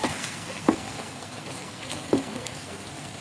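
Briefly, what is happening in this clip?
Pineapple chunks bubbling and sizzling in syrup in a frying pan while being stirred with a spatula.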